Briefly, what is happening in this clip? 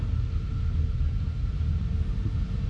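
Off-road 4x4's engine running at low speed on a rocky trail: a steady low rumble with a faint constant whine over it.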